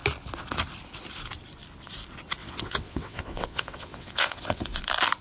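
Foil wrapper of a plastic surprise egg being picked at and peeled off by fingers, crinkling and tearing in short crackles. The wrapper is stuck hard. The crackles are sparse at first and come thicker and louder in the last two seconds.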